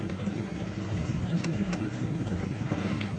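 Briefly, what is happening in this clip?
Dishwasher running: a steady low hum with water spraying and sloshing inside.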